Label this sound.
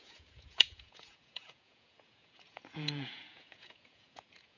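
fishing tackle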